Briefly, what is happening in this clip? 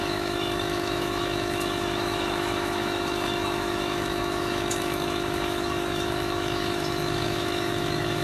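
Small electric aquarium air pump humming steadily, with air bubbling up through the water of the fish bowl.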